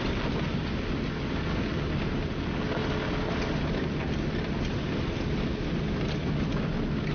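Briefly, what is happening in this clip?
Car driving along a dirt track, heard from inside the cabin: a steady rumble of the tyres on the rough surface, with many small crackles of grit and stones.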